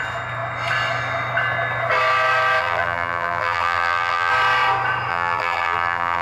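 Sound decoder of an HO-scale Athearn Genesis Norfolk Southern SD60E model locomotive playing a multi-tone diesel air horn through its onboard speaker in a series of blasts, several of them long, over a steady low engine drone.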